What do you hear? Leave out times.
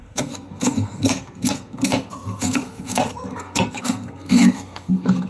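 Knife chopping a red onion on a plastic cutting board.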